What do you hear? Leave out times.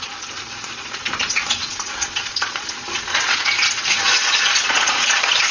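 Okra pods deep-frying in hot oil at about 170 °C: a steady crackling sizzle that starts abruptly as they go into the oil. Later, slices of eggplant frying in the same oil.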